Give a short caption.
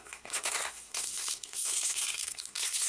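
A baseball card pack's wrapper crinkling and tearing as it is pulled open by hand: a dense run of crackles and rips.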